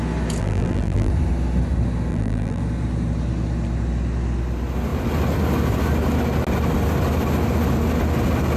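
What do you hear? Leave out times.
International Harvester 1460 Axial-Flow combine's diesel engine running steadily.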